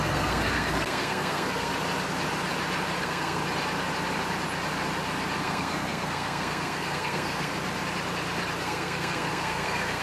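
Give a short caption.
Peterson Automated Swingblade Mill running.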